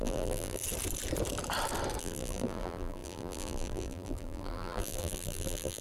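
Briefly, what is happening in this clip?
Metal fishing pliers and a topwater lure's treble hooks clinking and rattling as a hooked white bass is worked free.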